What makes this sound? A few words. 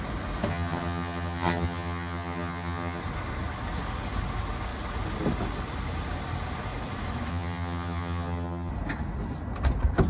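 car door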